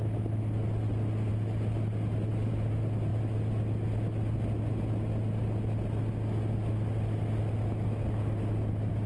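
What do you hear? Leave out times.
Honda Fit with a swapped-in naturally aspirated K24 2.4-litre four-cylinder at steady highway cruise: a loud, even engine drone that holds one pitch, mixed with road and wind noise picked up by a camera on the outside of the car.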